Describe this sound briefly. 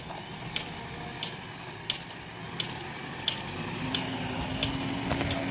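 JCB 3DX Plus backhoe loader's diesel engine running steadily.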